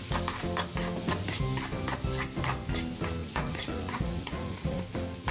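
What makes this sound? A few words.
frying rice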